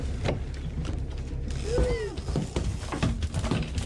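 Boat engine running with a steady low rumble, overlaid with a string of sharp mechanical clicks and rattles. About two seconds in there is one short rising-and-falling tone.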